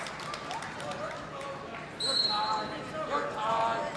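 Voices of coaches and spectators shouting in a gym during a wrestling match, louder in the second half, with a short, high, steady whistle blast a little past halfway.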